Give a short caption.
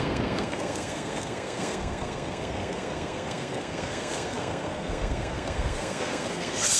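Steady wind noise and lapping lake water.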